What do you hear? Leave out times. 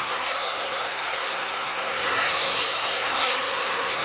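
Compact electric trim router running with a steady motor whine as it cuts along the edge of a wooden box, the pitch dipping and wavering under load.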